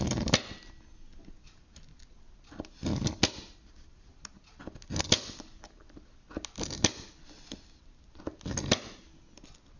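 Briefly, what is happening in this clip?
Glass cutter scoring sheets of pink glass.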